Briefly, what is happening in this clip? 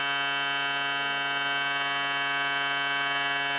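Small portable electric air compressor running with a steady buzzing hum while it feeds a spray gun.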